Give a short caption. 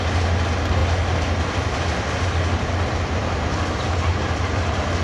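Historic side-wheel paddle steamer under way on the river: its paddle wheels and engine give a steady low rumble, with a rushing hiss of churned water over it.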